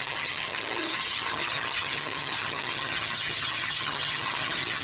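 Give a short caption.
Hot oil sizzling steadily around a whole chicken deep-frying in a large wok, with faint scattered crackles.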